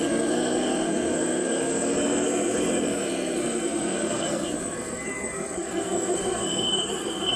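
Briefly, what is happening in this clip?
Radio-controlled model wheel loader running, its motor and drive whining steadily, with the pitch rising and falling as it drives and works the bucket.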